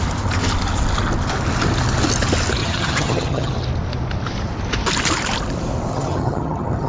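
Water splashing and crackling as a hooked chum salmon thrashes at the surface close in, over a steady rumble of wind on the microphone. The splashing eases off about two thirds of the way through.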